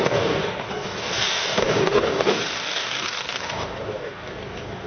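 Fireworks bursting, a dense run of crackles and pops with a hiss, dying away about three seconds in.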